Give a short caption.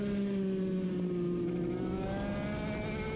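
Racing mini bike engine heard onboard at full race pace, its pitch dropping as the rider brakes into corners and climbing again as it revs hard out of them, several times over.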